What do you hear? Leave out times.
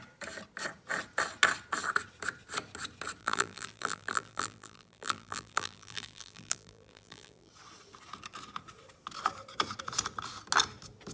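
Plastic coolant expansion tank cap on a BMW B58, sealed by O-rings in its filler neck, being twisted back and forth by hand.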